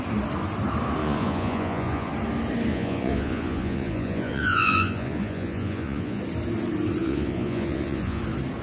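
Road traffic: cars passing close by on a city street, a steady rush of engines and tyres, with a short high-pitched squeal about halfway through.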